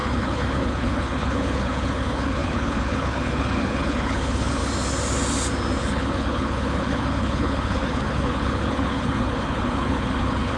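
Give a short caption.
LNER Class 91 electric locomotive running steadily with a loud, even drone from its cooling fans and equipment.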